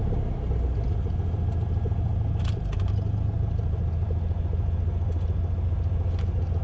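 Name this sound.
aircraft engine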